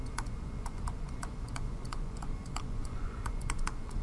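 Stylus tapping on a tablet screen while handwriting: a run of light, irregular clicks, about five a second.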